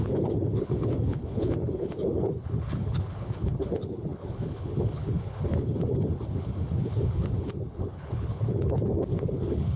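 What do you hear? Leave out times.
Wind buffeting the camera's microphone.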